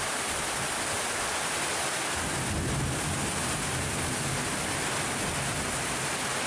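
Heavy downpour falling on a street, a steady loud hiss of rain, with a low rumble of thunder coming in about two seconds in.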